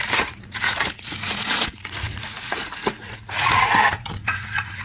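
Plastic wrap and paper packaging crinkling and rustling in several irregular bursts as a fitness band is unpacked from its box.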